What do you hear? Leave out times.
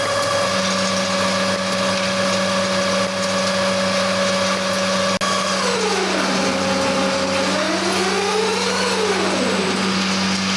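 JBF KW 765 automatic yarn ball-winding machine running: a steady hum and whine from its winding drives.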